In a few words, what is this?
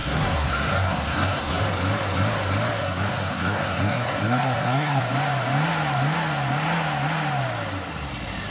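car engine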